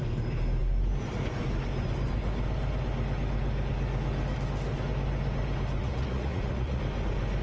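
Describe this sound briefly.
Diesel truck engine running steadily, heard from inside the cab as a deep, even hum.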